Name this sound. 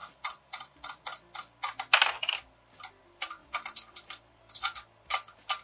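ratchet wrench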